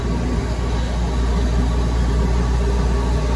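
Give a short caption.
Class 31 diesel locomotive's English Electric V12 engine idling steadily with a low, even rumble.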